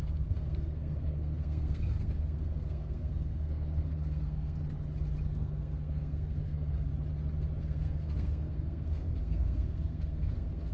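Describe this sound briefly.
Cabin noise on the upper deck of a Scania double-decker coach cruising on the highway: a steady low drone of engine and road rumble that stays even throughout.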